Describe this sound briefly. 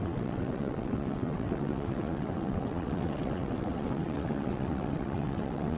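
Water rushing steadily over rocks in a river.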